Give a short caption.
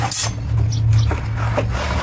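Flattened cardboard box being scored, creased and folded by hand along a metal straightedge: rubbing and scraping with scattered taps and clicks.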